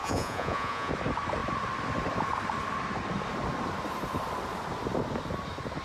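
Freight train's autorack cars rolling past, steel wheels clattering on the rails in a steady stream of short knocks. Wind buffets the microphone, and a faint steady thin whine runs under it.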